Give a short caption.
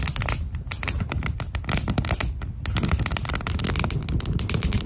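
Campfire of dry sticks and branches crackling and popping.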